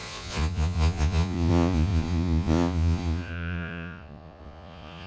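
Motorcycle engine running and revved up twice, about one and a half and two and a half seconds in, then easing back to a steadier, quieter run.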